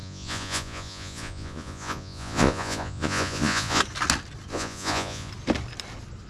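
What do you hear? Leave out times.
Hands rummaging through a cardboard box of tools and electrical odds and ends: irregular clatter and knocks of items shifting against each other, with rustling of plastic blister packaging, over a steady low hum.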